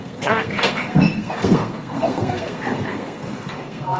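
Indistinct voices and short bursts of bustle as a class breaks up, with several brief sounds in the first couple of seconds and softer ones after.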